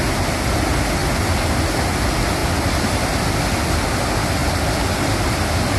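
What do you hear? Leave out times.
Lower Düden Waterfall, where the Düden River drops off the cliffs into the Mediterranean: a steady, unbroken rush of falling water.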